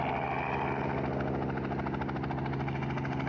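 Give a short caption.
Light helicopter hovering low, a steady engine-and-rotor drone with a rapid rotor beat.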